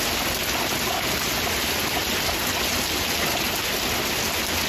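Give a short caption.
Heavy rain falling steadily: a dense, even hiss with individual drops ticking through it.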